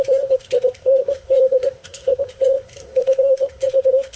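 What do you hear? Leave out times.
Morse code (CW) on the 80 m band through an Icom IC-746PRO transceiver: a single steady mid-pitched tone keyed on and off in quick dots and dashes. Faint band noise and small static clicks run underneath.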